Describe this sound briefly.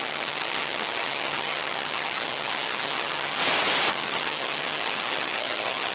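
Steady, loud rush of flowing water from a nearby stream or waterfall, an even hiss that does not change.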